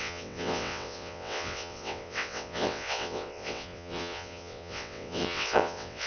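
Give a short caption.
Raw chicken pieces being mixed with ginger-garlic paste, salt and chicken 65 masala for pakoda: a run of irregular short sticky, wet sounds.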